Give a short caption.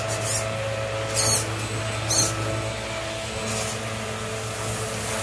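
Brushed 550 electric motor and geartrain of a 6x6 RC rock crawler whining steadily.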